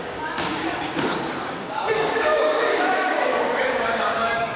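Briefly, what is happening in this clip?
Futsal ball being kicked and bouncing on a wooden sports-hall floor, with players' voices calling out, all echoing in the large hall.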